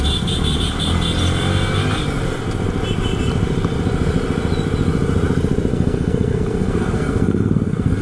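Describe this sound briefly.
Motorcycle engine running at low, city-traffic speed among other motorcycles, a steady loud rumble.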